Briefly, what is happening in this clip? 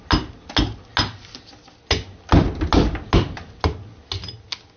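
Hatchet hewing a green walnut blank on a wooden chopping block.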